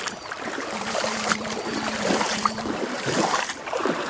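Shallow stream running over a pebble bed: a steady wash of water with gurgles through it.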